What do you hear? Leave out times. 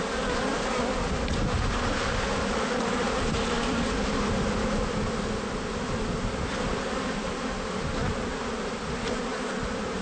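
Honeybees from an opened hive humming steadily, a dense buzz of many wings, over a low, uneven rumble. A few sharp knocks break in.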